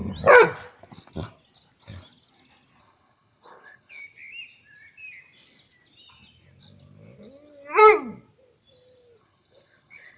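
A dog barks twice, once near the start and again about seven and a half seconds in, the second bark rising and then falling in pitch. Small birds chirp faintly in between.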